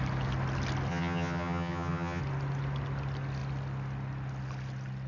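Steady low drone of a river ship's diesel engine running on the Rhine, under a soft wash of water noise, slowly fading toward the end.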